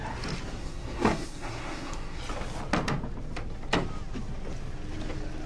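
Four sharp knocks from a film soundtrack: one about a second in, two close together about two and a half seconds in, and one a second later, over a low steady background.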